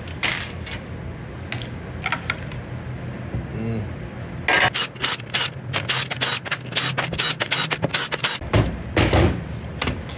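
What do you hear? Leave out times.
Bench work on a TH350 automatic transmission's valve body.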